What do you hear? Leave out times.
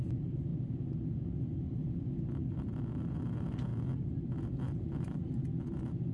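Airliner cabin noise in flight.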